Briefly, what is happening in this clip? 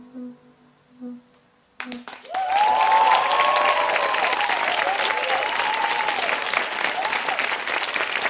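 The last sustained notes of an acoustic pop ballad die away.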